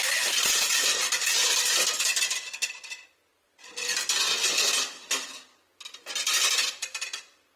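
Small plates clattering and rattling against the steel wires of a plate rack as they are put in, in three bouts; the plates are too small for the rack's slots and slip and lean over.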